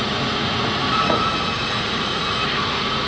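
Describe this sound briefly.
Sawmill band saw running steadily while it cuts log slabs into planks, with its steady motor hum and the whine of the blade in the wood, and a few wooden knocks as boards are handled.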